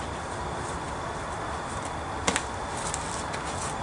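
A hand slapping the side of a sneaker as the leg swings up to meet it: one sharp smack, with a quick second tap right behind it, about two and a half seconds in, over a steady outdoor background hiss.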